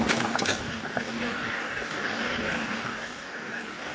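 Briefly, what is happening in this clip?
Electric mountain bike ridden along a dirt trail and across a wooden ladder bridge: continuous riding noise of tyres rolling over the wooden slats and dirt, with scattered knocks.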